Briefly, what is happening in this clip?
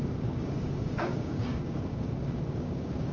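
Steady low room hum in a quiet classroom.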